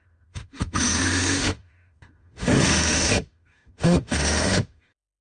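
Power drill run in short bursts of under a second each, stopping sharply between them, with quick trigger blips before the last burst.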